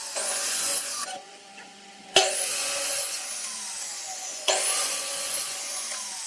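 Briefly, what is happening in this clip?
Electric compound miter saw cutting short blocks off wooden stock, about a dozen quick cuts one after another. The motor spins up for each cut and winds down between them. A few faint taps come before the first cut.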